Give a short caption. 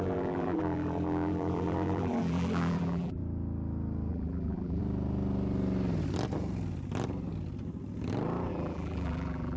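Indian Scout Rogue's V-twin through Bassani slip-on mufflers with the insulation removed and the baffles left in. It revs up and drops back in pitch a few times.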